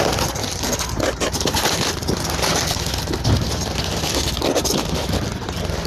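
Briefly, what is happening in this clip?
Clear plastic stretch film being pulled and torn off a cardboard box, crinkling and crackling in irregular bursts.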